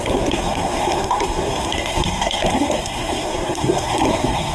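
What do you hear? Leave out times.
Scuba regulator exhaust bubbles, heard underwater through the camera's housing.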